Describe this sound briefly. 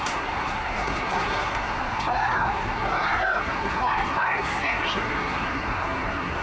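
Steady hiss of rain and wind.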